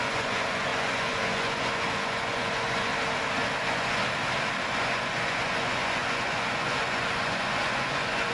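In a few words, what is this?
truck engine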